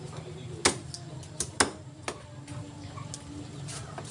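A knife striking a wooden chopping block as chicken is cut up: two sharp chops about a second apart, with a few lighter knocks around them.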